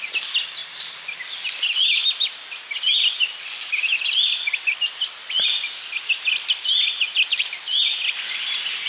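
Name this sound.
bird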